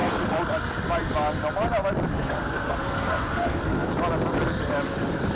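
A drift car's engine running hard as it slides through a corner, heard over heavy wind buffeting the microphone.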